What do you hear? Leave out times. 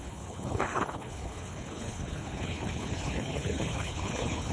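Scania K410iB double-decker bus driving close by, its engine and road noise a steady low rumble, with wind buffeting the microphone in two short gusts.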